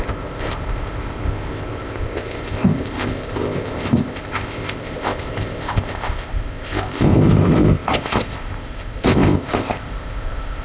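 Trash being handled inside a dumpster: cardboard boxes and plastic bags rustling and shifting, with scattered clicks and knocks. There are two louder bursts of rustling in the second half.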